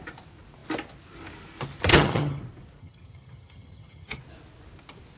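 Doors being opened: a few light clicks and knocks, with one louder knock a little over one and a half seconds in.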